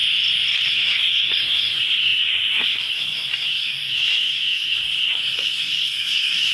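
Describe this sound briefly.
Steady, high-pitched chorus of night insects.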